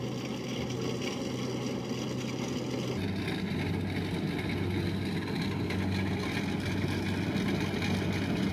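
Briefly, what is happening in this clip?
Kubota tracked combine harvester's diesel engine running steadily as it cuts rice, growing louder as the machine comes closer.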